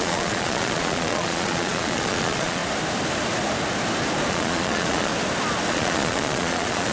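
Yangtze River rapids, high muddy water churning and rushing over rocks in a loud, steady, unbroken noise.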